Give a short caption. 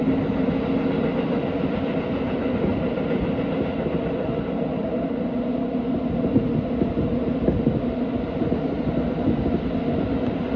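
Tokyo Metro 17000 series subway train running at speed through a tunnel, heard from inside the car. Wheels rumble steadily on the rails with some clickety-clack, under a steady hum of a few tones.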